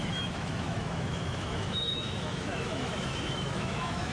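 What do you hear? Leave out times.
Steady street traffic noise with the voices of a crowd talking over it.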